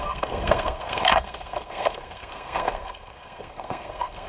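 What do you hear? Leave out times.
Footsteps and rustling through dry leaf litter with gear rattling as a person moves through woodland.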